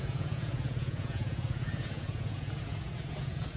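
Steady low rumble under an even hiss.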